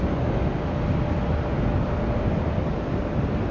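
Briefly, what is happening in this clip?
Airliner jet engines at a distance.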